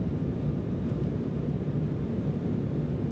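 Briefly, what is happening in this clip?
Cabin noise of an Embraer ERJ-170 on its takeoff roll and climb-out, heard from a rear seat: its turbofan engines at takeoff power make a steady low rumble, with a faint steady whine above it.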